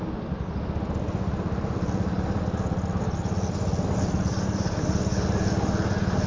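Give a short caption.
Go-kart engine running under throttle, heard from on board the kart.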